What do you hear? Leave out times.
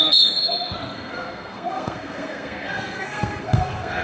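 Spectators and coaches shouting in a gymnasium.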